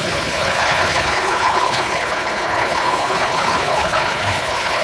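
Radio-controlled model Scania R470 truck driving, a steady running noise with a thin whine that comes in about two seconds in.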